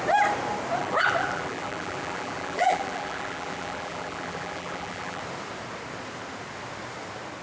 Pavia, Italy - the Mill
Old Mill, small barking dogs at the house in front of the channel
20 October 2012, 20:00